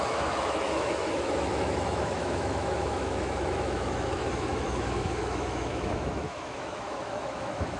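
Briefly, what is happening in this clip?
A .30-over 350 cubic-inch Chevrolet V8 idling steadily.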